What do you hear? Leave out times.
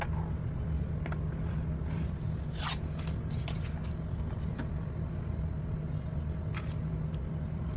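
A steady low background hum, with a few short clicks and taps scattered through it.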